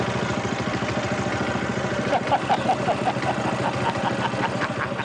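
Small lawnmower-type petrol engine of a river boat running steadily, with a fast, even beat. A quick row of short high chirps sounds over it about halfway through.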